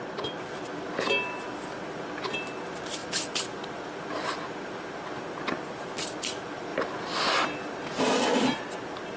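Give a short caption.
Fingers rubbing and scraping old glue residue off the edge of a 32 cm Audax woofer during foam surround replacement. The sound comes as scattered short scrapes and clicks.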